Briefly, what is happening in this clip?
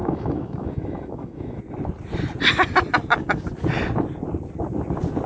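German Shepherd dogs barking, growling and yipping as they play-fight.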